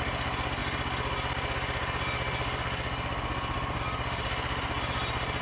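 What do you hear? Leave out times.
Petrol engine of a Frontier OS27 portable bandsaw mill running steadily while the blade cuts through a log.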